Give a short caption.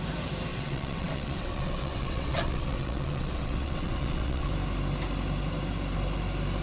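Diesel engine of a backhoe loader or tractor running steadily, with a few short sharp knocks.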